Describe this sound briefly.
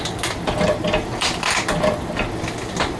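Steady low rumble with faint scraping and clicks as the sink's clamps are loosened with a screwdriver underneath the sink.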